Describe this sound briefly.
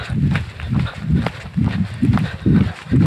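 Footsteps walking on an asphalt road.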